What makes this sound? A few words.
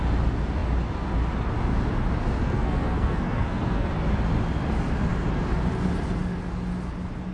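tram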